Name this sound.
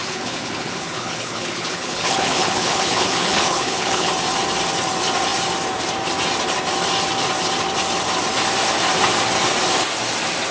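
compressed air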